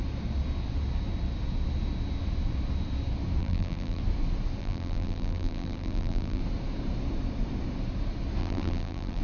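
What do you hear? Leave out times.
Caltrain Stadler KISS electric multiple unit heard from inside the car while running at speed: a steady low rumble of wheels on rail.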